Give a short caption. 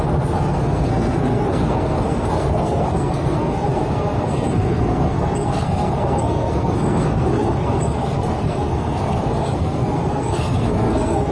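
Steady running noise inside a Kawasaki C151 metro car travelling at speed: a continuous rumble of wheels on rail and running gear, with faint light rattles.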